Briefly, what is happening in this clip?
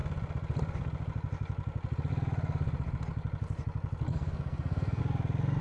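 Honda CG 150 Titan's single-cylinder four-stroke engine running as the motorcycle rides off.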